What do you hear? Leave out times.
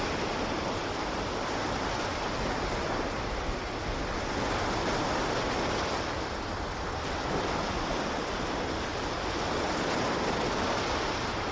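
Ocean surf: a steady wash of noise.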